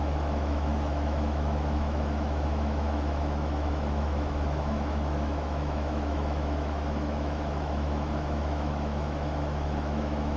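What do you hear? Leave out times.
Steady low hum with an even hiss over it, unchanging throughout: background room noise from a running fan or similar appliance.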